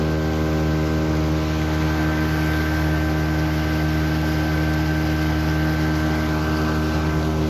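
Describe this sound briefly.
Motorboat engine running steadily at cruising speed, a constant hum over the hiss of water rushing past the hull.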